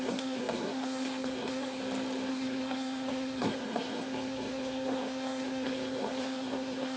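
Thick masala paste sizzling gently in a pan as a spatula stirs and scrapes through it, with scattered light scrapes and taps, over a steady low hum.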